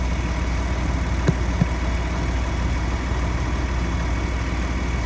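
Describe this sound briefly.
Diesel engines of a combine harvester and a John Deere 4450 tractor running steadily at close range while the combine's auger unloads grain into the chaser bin.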